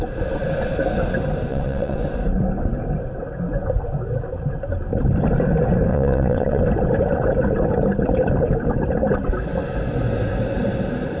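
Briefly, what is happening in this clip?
Scuba diver's regulator breathing, heard underwater.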